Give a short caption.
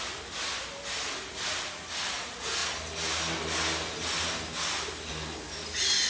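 JR Kyushu 8620-class steam locomotive pulling slowly into a station platform, with a low rumble and hiss and the voices of a waiting crowd.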